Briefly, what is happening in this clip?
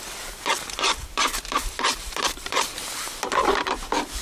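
Kitchen knife knocking and scraping on a thin plastic cutting board while trimming enoki mushrooms, with the board itself being handled.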